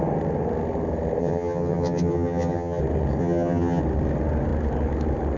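Piston engines of vintage biplanes running as they fly past: a steady drone with a slightly wavering pitch, and a few faint ticks about one and a half to two and a half seconds in.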